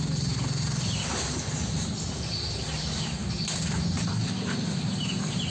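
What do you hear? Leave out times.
Cattle-barn ambience: insects buzzing steadily and birds chirping over a constant low rumble.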